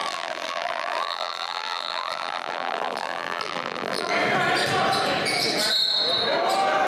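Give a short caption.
Live sound of a basketball game in a gymnasium: a basketball bouncing on the hardwood court, with players' and spectators' voices running throughout.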